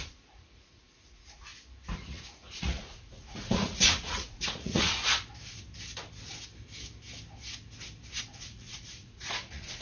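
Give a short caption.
Soft, irregular brushing and rustling strokes as cut hair is cleaned off the face, ear and neck.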